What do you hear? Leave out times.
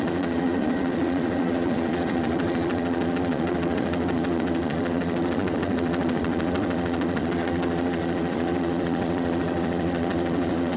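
Steady engine drone of the aircraft carrying the camera, heard from inside its cabin, holding the same level and pitch throughout.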